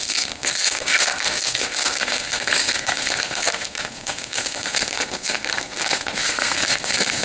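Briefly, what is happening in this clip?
Mailing package being torn open by hand.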